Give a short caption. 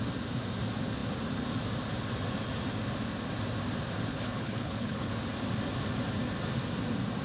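Lockheed T-33 jet trainer's turbojet engine starting up.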